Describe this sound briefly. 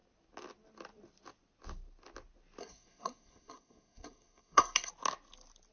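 Close-up crunching of a person chewing a mouthful of Kursk chalk.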